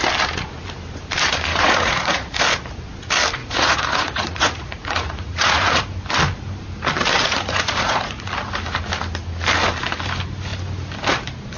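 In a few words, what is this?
paper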